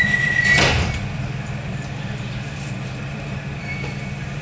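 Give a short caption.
Docklands Light Railway train.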